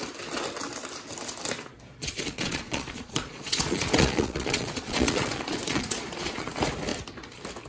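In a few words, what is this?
packaging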